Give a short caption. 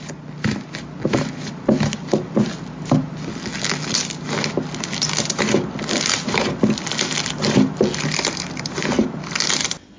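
Slime and modelling clay being pressed and squeezed by fingers, in several separate takes that start and stop abruptly: dense crackling and popping.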